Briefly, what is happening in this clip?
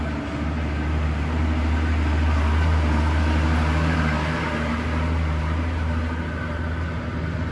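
Heavy diesel dump trucks running past in traffic.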